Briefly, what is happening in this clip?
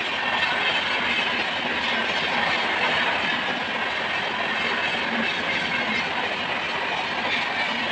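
Rajdhani Express electric locomotive sounding four long horn blasts as it approaches at about 130 km/h.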